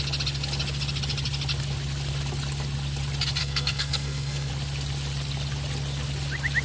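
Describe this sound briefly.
Juvenile white-rumped shama calling.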